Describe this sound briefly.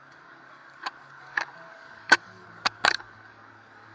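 Sharp knocks and clacks, about nine in irregular clusters, as the camera mount on a Kymco KXR 250 quad jolts over a rutted mud track. Under them runs a faint, muffled engine hum.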